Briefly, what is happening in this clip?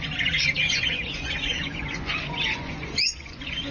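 Young lovebird chick giving a fast, unbroken stream of short, harsh begging squawks while being hand-fed from a syringe.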